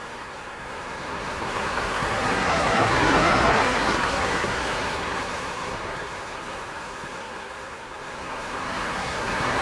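Ocean surf, a wave washing in: the rush swells to a peak about three and a half seconds in, falls away, then swells again near the end.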